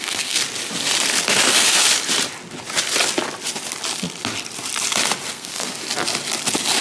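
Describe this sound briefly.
Plastic bag and cling-film packaging crinkling and rustling as it is pulled and torn open by hand, with some paper rustle.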